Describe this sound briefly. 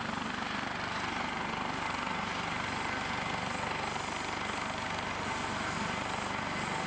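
Twin-turbine AS365 Dauphin helicopter running on the helipad just after landing, main rotor still turning.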